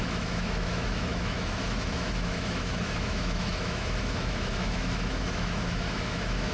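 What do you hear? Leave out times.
Steady low mechanical hum, unbroken and even throughout.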